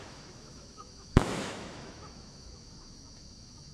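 Aerial firework shells bursting: the tail of one bang dies away at the start, then one sharp bang comes about one and a half seconds in and fades out over about half a second.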